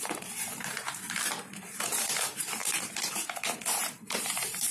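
A sheet of paper being folded and creased by hand, with irregular crinkling and rustling.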